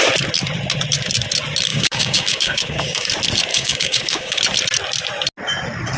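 Many quick metallic clicks and scrapes of hand tools working at the oil seal and steering knuckle of a Nissan Patrol front axle, over a steady low hum.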